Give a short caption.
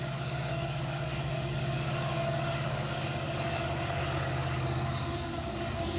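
Freight train rolling past close by: the wheels of loaded covered grain hoppers rumble and clatter on the rails.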